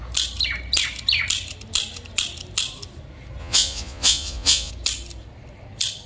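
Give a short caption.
A restored antique revolver's action being worked.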